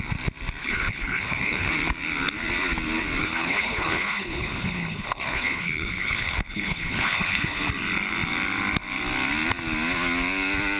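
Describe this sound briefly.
Dirt bike engine heard from the rider's chest, revving up and falling off again and again as the throttle opens and closes around the motocross track. A few sharp knocks come through now and then.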